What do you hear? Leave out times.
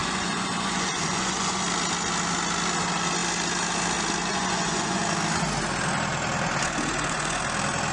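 New Holland TS110 tractor's 5.0 L four-cylinder turbo diesel engine running, its pitch shifting up and down a few times.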